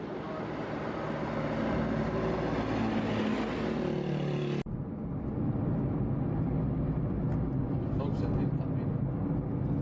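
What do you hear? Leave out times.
A motor vehicle's engine running steadily with road noise.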